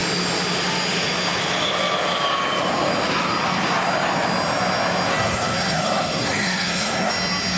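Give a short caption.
Gulfstream IV's twin Rolls-Royce Tay turbofans at takeoff power: steady, loud jet noise with a high whine.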